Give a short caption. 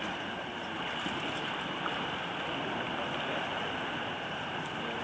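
Sea waves washing against a rocky shoreline.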